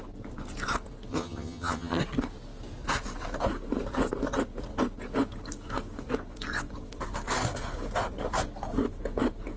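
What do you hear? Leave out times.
Frozen shaved ice topped with passion fruit pulp being bitten and chewed: a dense run of sharp crunches and crackles.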